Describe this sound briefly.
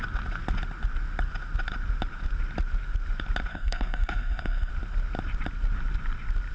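Riding noise from a bicycle on a concrete path: wind rumbles on the microphone, the tyres rush over the pavement, and scattered clicks and knocks come from the ride. A thin steady hum sits above the noise throughout.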